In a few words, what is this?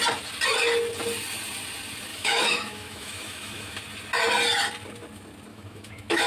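tongs and wok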